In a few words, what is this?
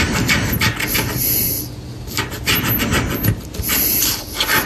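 scratch-off ticket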